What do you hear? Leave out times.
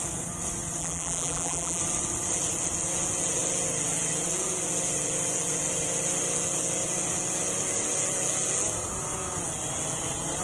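A small drone's electric motors and propellers whining steadily, heard close up from a camera mounted on the drone.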